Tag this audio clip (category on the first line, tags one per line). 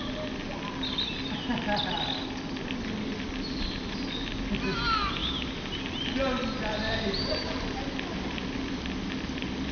Soundscapes > Nature
natural-soundscape
artistic-intervention
field-recording
data-to-sound